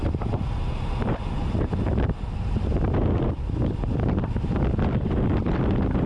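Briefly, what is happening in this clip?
Heavy wind buffeting the camera microphone on a fast road-bike descent, a loud, steady low rush that gusts and flutters throughout.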